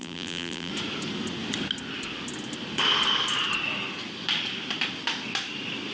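Steady rushing background noise picked up by a police body camera's microphone as the officer moves through an apartment. It gets suddenly louder about halfway, and several sharp clicks or knocks follow near the end.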